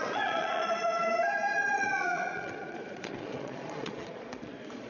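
A rooster crowing once, a long drawn-out crow held in two sustained parts that falls away at the end, about two and a half seconds long.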